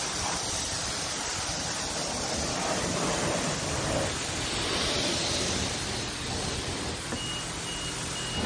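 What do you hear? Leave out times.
High-pressure wand at a self-serve car wash spraying water onto a car: a steady hiss of spray.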